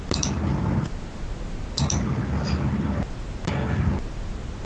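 A few faint, sharp clicks, several coming in quick pairs, over a faint low hum of background noise.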